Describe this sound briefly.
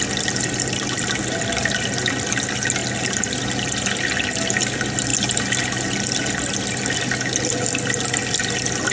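Aquarium air stone bubbling and filter water running, a steady fizzing with many tiny bubble pops over a low, steady hum from the pump.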